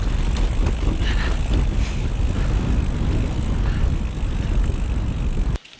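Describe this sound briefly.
Wind buffeting a helmet or handlebar action camera's microphone, mixed with the rumble and rattle of mountain bike tyres on a rough dirt trail during a fast descent.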